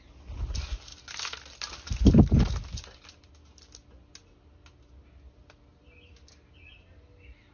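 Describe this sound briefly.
A common grackle's wings flapping as it lands on a hanging plastic platform feeder.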